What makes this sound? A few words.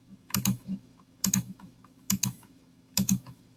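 mouse click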